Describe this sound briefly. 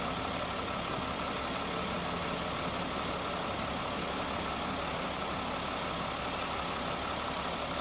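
2002 GMC C7500 dump truck's engine idling steadily, with a few faint ticks over it.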